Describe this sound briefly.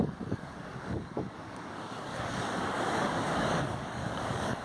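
Sea surf washing against rocks, with wind buffeting the phone's microphone.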